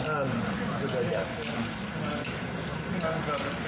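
Low outdoor background of faint voices, with about six short, sharp clicks scattered through it.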